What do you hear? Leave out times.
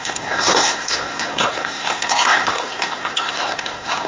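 Irregular small metallic clicks, ticks and scrapes from a hand driver and bolt being worked into a metal steering-damper bracket as a 5 mm bolt is fixed in place.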